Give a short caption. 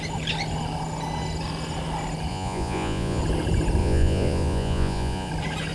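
Bush ambience at a waterhole: a chorus of frogs and insects.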